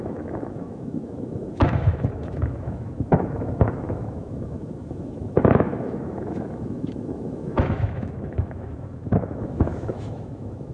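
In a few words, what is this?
fireworks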